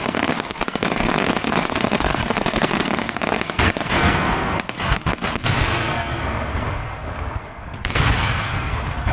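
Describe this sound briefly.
Daytime aerial fireworks bursting overhead.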